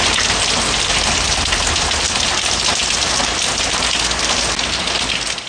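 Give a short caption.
Steady rain falling and pattering, an even hiss full of small drop taps.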